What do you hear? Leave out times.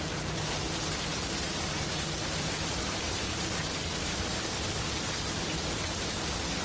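Heavy thunderstorm downpour: rain pelting down steadily onto the ground, trees and street in a dense, even hiss.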